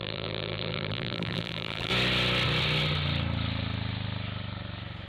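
Speedway motorcycle's single-cylinder engine running as the bike rides past on the track: it grows louder to a peak about two seconds in, then fades as it moves away, its pitch dropping.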